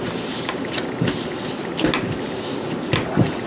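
Hands rolling pizza dough into a taut ball on a countertop: faint rubbing and handling noise with a few light knocks, the loudest about one and a half seconds in.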